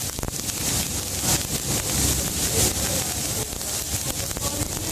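Stick-welding arc on a galvanized steel pipe, crackling steadily as the electrode burns.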